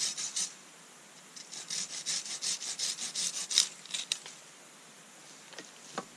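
Small hand saw cutting through a wooden branch in quick back-and-forth strokes, about four a second: a short run, a pause of about a second, then a longer run. A few sharp clicks and a single knock follow near the end.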